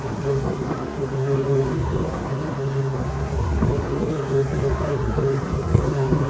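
Speedboat engine running at a steady pitch while under way, with water rushing past the hull and wind buffeting the microphone.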